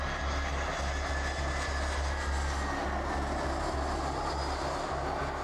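Airbus A320-family airliner on landing approach, its jet engines running as a steady broad rush with a high whine that falls slightly in pitch as it passes.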